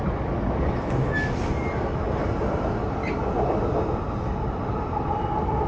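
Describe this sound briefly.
Running sound inside a JR East E233-0 series electric train with Mitsubishi IGBT inverter drive: steady wheel-and-rail noise with scattered clicks over rail joints.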